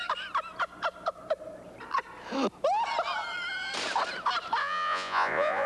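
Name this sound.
laughter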